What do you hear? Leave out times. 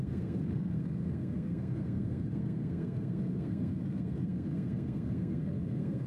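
Cabin noise inside a Boeing 767-300 airliner in flight: the jet engines and rushing air make a steady, even low rumble at the window seat over the wing, with no change in pitch or level.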